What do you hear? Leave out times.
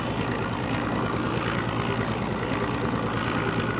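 Motorboat engine idling steadily, heard from on board, with an even low hum and pulse.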